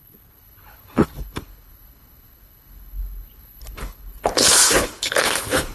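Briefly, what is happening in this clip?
White fluffy slime being pressed, stretched and folded, making crackling, popping squelches as air pockets burst.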